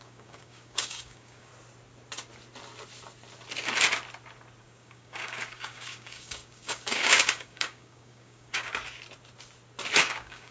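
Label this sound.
paper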